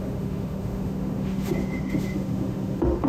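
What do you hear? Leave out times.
Sharp knocks and clatters of kitchen utensils and containers at a restaurant prep counter.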